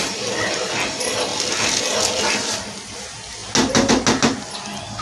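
A spoon stirring bubbling jaggery syrup in an aluminium pot, then a quick run of about five knocks a little after the middle.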